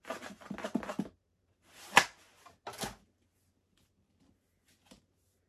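A cardboard book mailer being handled and opened: about a second of rustling and crackling, then a single sharp snap about two seconds in and a shorter rustle just after, as a paperback is pulled out of the box.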